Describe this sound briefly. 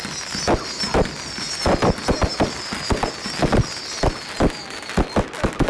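Home fireworks going off in a barrage.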